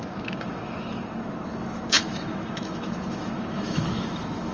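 Steady low hum of an idling car heard inside the cabin, with one sharp click about two seconds in and a few faint small clicks.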